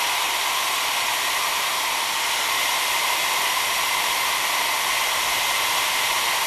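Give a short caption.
Handheld hair dryer switched on and blowing steadily, heat-shrinking a new plastic wrap onto an 18650 battery cell: a loud even whoosh with a faint steady whine.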